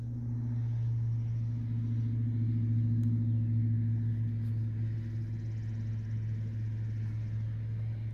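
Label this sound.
car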